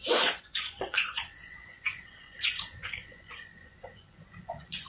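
A person chewing food close to the microphone, with soft, irregular wet mouth clicks and smacks.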